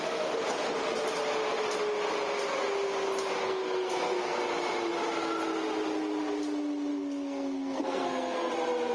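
Running sound of a Toei 5300 series subway train heard inside the car: the traction motors whine in tones that fall slowly in pitch as the train slows, over steady wheel and tunnel rumble.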